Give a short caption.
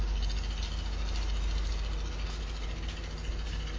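Yanmar 4TNE88 four-cylinder diesel engine of a 20 kVA generator running steadily with a low hum.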